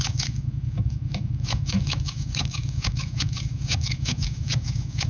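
Long-handled grass shears snipping through grass and weeds: a quick, irregular run of sharp blade snips, several a second.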